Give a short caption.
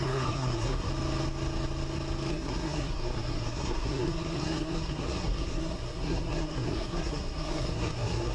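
Aprilia Tuono V4 1100 RR's 1077 cc V4 engine running at a steady cruising speed, heard from the rider's seat.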